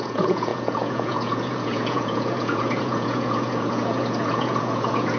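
Fish tank water bubbling and trickling, with many small scattered drips and a steady low hum underneath.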